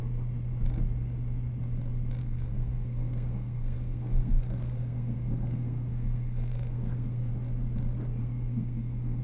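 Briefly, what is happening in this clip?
Cabin noise aboard a Taiwan Railway EMU100 electric multiple unit on the move: a steady low hum over a wheel-on-rail rumble, with occasional short knocks.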